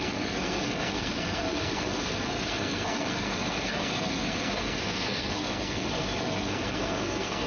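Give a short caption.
Steady rushing hiss of water flowing through a rotary drum pond filter under a flow test.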